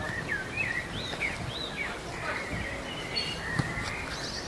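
Small birds calling and singing: a run of short chirps and whistled notes that glide up and down in pitch, over steady outdoor background noise.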